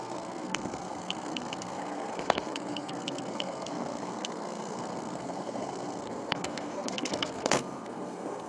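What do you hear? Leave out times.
A cat pawing at a plastic shower curtain and the bathtub wall: scattered light, high ticks and taps as its claws catch.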